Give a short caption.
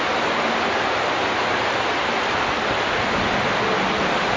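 Shallow stream water flowing and rippling over a sandy, pebbly bed: a steady, even rushing hiss.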